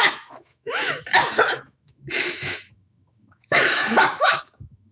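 A person laughing hard in several breathy, wheezing bursts, with a short pause in the middle.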